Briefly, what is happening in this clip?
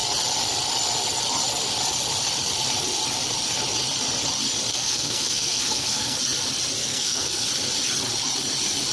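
Handheld electric stone cutter with a water-fed diamond blade running steadily as it cuts along the edge of a black granite slab.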